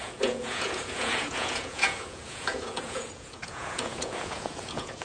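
Handling noise from work on the sawmill's lift-cable fittings: irregular rubbing and scraping of hands and clothing, with a few sharp metallic clicks.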